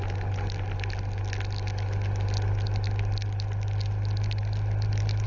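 Yamaha SR400 single-cylinder motorcycle running at road speed in heavy rain, under a steady low rumble of wind on the microphone, with many small ticks from raindrops hitting the camera housing.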